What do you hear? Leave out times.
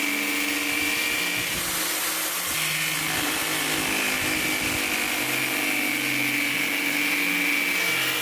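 Corded electric drill spinning a small cutting disc through a dry coconut shell: a steady motor whine with the rasp of the blade cutting the shell.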